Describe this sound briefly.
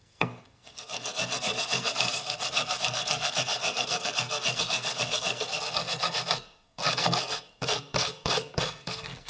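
Open-end wrench working rusty nuts loose on an old tobacco cutter: a string of short metallic clicks and scrapes.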